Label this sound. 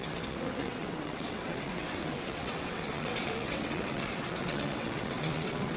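background noise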